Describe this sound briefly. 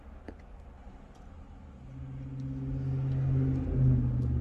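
Small sharp clicks and ticks of a precision screwdriver and tiny screws being fitted into a phone's internal bracket.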